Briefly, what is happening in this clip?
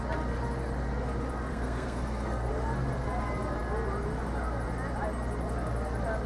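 Busy city street: a steady low rumble of idling and passing car traffic, with indistinct voices of passers-by throughout.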